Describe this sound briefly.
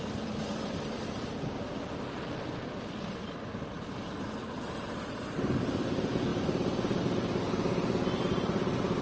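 Diesel engine of a mobile crane running steadily under load while lifting a precast concrete bridge girder.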